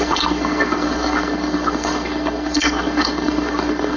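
A person chewing a mouthful of stuffed pizza burrito with the mouth mostly closed: a handful of faint, scattered wet mouth clicks, the clearest a little under three seconds in.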